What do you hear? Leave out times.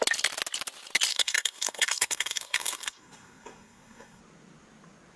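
Fiberglass go bars being pulled out of a go-bar deck and knocking against one another and the deck as they are released from the braces of a glued acoustic guitar top.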